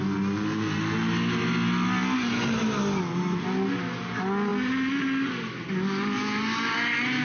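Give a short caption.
Renault Clio rally car driven hard through corners, its engine revving up and falling back again and again as it accelerates, shifts and lifts off, with tyre squeal.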